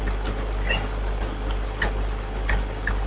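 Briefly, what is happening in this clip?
Computer keyboard typing: faint, irregular key clicks.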